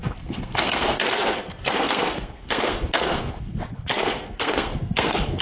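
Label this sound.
pistol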